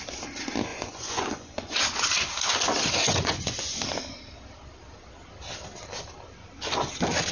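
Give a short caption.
Handling of a plastic DVD keep case and its paper insert: bursts of paper and plastic rustling and scraping as the chapter-list insert is moved and turned.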